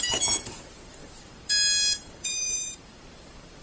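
An 18650 cell clicks into the nano quad's battery holder, and the quad powers up: its ESCs play a quick run of rising startup tones through the brushless motors, followed about a second later by two separate beeps, the second higher-pitched.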